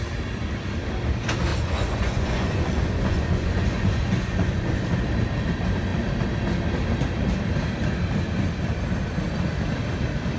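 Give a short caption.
Freight cars of a CSX manifest train rolling past close by: a steady rumble of steel wheels on the rails.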